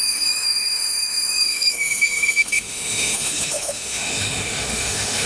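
Rocket Giotto Evoluzione V2 espresso machine's steam wand running with its tip submerged in milk in a stainless steel pitcher: a loud steady steam hiss with a high tone through it, the milk being heated.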